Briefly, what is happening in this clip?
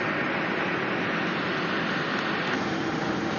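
Cabin noise aboard a Boeing 737-300 on its descent: the steady roar of the CFM56-3 engines and the airflow, with a hum that fades out and later returns.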